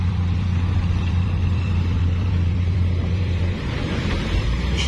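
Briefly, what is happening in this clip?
Heavy diesel engine running steadily with a low drone.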